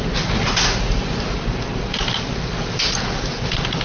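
A handful of separate, irregularly spaced clicks from a computer keyboard and mouse.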